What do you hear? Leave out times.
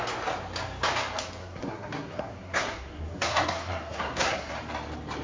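Irregular knocks and clatter over a low, steady hum.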